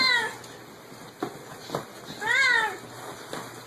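Domestic cat meowing twice: two short meows, each rising then falling in pitch, about two and a half seconds apart. A couple of faint taps fall between them.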